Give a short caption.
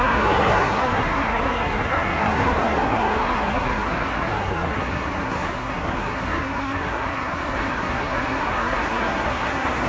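Road traffic: a steady wash of passing vehicles.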